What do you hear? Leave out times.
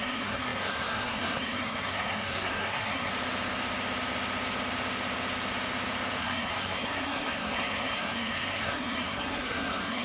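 DE10 diesel-hydraulic locomotive idling, its V12 diesel engine running with a steady, even hum.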